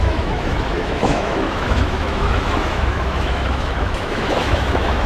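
Surf washing onto a beach, a steady rush of waves, with wind rumbling on the microphone.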